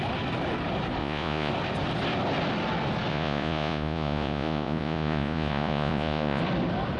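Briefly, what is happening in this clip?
Boeing 777 twin-jet engines at take-off thrust as the airliner lifts off and climbs out.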